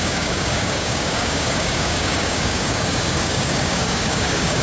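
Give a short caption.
Waterfall gushing out through a gap beneath a huge rock slab and crashing onto the granite below in heavy spray: a steady rush of water that grows slightly louder.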